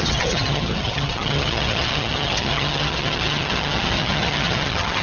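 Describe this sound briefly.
Heavy rain beating on a car's roof and windshield, heard from inside the moving car along with the hiss of tyres on the wet road.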